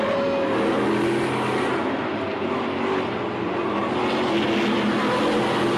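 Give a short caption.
A pack of Stadium Super Trucks' V8 engines running hard together, several engines overlapping in a loud, steady sound as the trucks race past and over a jump ramp.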